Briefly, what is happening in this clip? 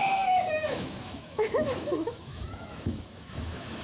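Children's high-pitched voices calling out several times over the hiss of dry shelled corn kernels shifting around a child buried in the grain bin.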